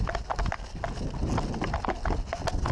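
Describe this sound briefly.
Running footsteps over rough grass, with gear rattling: irregular thuds and clicks over a low rumble of movement on the body-worn camera.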